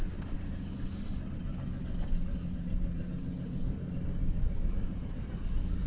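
A low rumble that rises and falls unevenly in level, with a faint steady hum beneath it.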